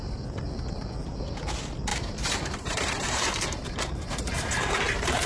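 Soft, irregular rustling and scuffing of a person moving about, starting about one and a half seconds in.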